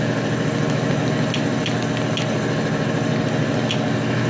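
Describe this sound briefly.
Sharp, short clicks at irregular intervals, about seven in all, from remote control buttons being pressed to scroll a menu, over a steady low hum in the room.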